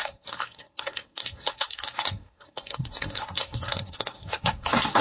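Thin protective plastic film crackling and crinkling as fingers peel it off a smartwatch case, in a quick irregular run of small clicks, with the loudest crinkle near the end.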